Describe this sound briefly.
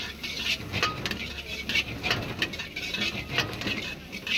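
Metal spatula scraping and clanging against a black iron wok as fried paneer cubes, onion and capsicum are tossed and stir-fried, a fast irregular clatter of strikes.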